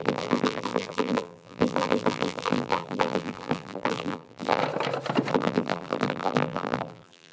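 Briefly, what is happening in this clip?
Tap water running and splashing over a plastic washing-machine detergent drawer as it is rinsed clean.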